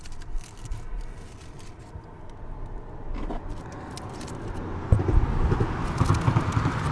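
Aluminium foil crinkling and crackling as a foil-wrapped burger parcel is lifted and unwrapped by hand, the handling busier in the second half, over a low rumble.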